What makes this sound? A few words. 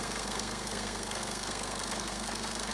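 diesel engine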